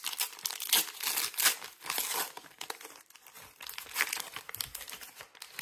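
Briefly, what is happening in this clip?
Foil wrapper of a Match Attax trading-card pack being torn open and crinkled in the hands.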